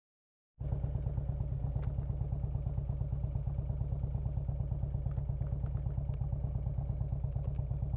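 Harley-Davidson Street Glide's air-cooled V-twin engine idling at a standstill, a steady lumpy pulse that comes in abruptly about half a second in.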